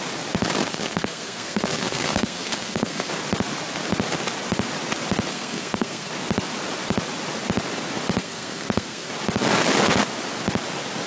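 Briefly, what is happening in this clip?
Recording from an iPhone's microphone lying underwater.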